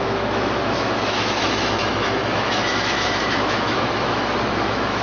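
Steady low hum and hiss of convenience-store machinery, with a faint short tone about three seconds in.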